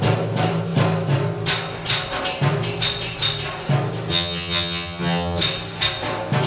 Soundscapes > Urban
Blacksmith Hammers Copper in Fes, Morocco